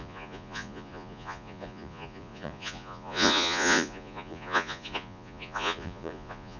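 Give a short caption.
Close-up mouth sounds of biting and chewing braised skin-on pork: a run of short, wet smacks and clicks.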